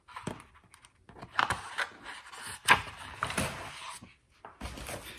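A stack of printer paper being lifted out of a plastic printer paper cassette: paper rustling and sliding, with a few sharp taps and clicks.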